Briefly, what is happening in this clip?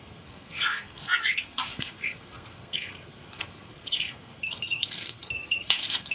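Young male budgerigar chattering: quiet runs of short chirps and warbles in irregular clusters, with brief pauses between.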